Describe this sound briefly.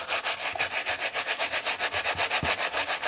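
Bristle brush scrubbing a sneaker's insole and its lathered upper in rapid, continuous back-and-forth strokes, with a few brief pauses.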